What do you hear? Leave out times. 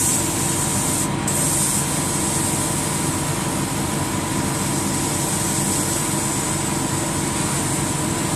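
Steady hum and hiss of a 100 W CO2 laser cutting machine running as it cuts felt.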